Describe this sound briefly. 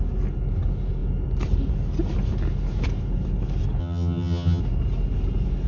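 Honda minivan idling, heard from inside the cabin as a steady low hum. A few short clicks and knocks from the phone being handled.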